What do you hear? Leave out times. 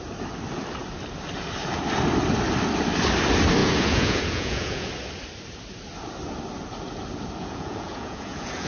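Small ocean waves breaking and washing up a sandy beach.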